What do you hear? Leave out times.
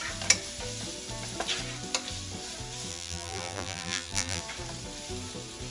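Sliced onions sizzling in hot oil in a nonstick pan while a wooden spatula stirs and scrapes them around. Sharp knocks of the spatula against the pan.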